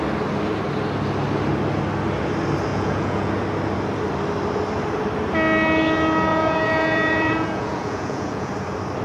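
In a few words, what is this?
train horn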